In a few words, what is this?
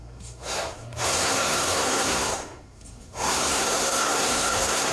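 RC car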